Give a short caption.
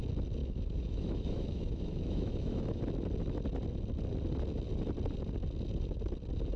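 Car driving at highway speed: a loud, steady rumble of wind buffeting the microphone mixed with road noise.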